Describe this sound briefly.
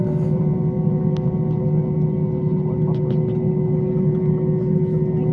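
Steady low mechanical hum with a fixed steady tone over it, unchanging throughout.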